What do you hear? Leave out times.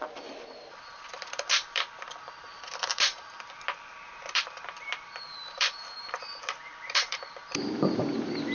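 Chef's knife chopping through raw kabocha squash onto a plastic cutting board.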